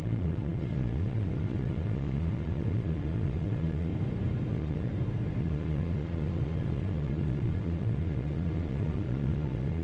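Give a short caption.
Steady Boeing 777 cabin noise during the approach: a loud, even low rumble of engines and rushing air, with faint steady whine tones above it.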